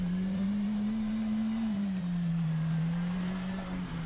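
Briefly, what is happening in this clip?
An SUV engine working hard in deep mud: revs held high and steady.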